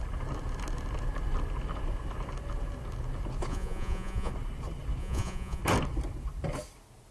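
Low road and engine rumble inside a car driving on a slushy street, with a sharp bang about six seconds in and two lighter knocks after it. The rumble then dies away.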